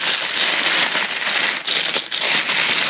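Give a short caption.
Tissue wrapping paper crinkling and rustling as hands unfold it.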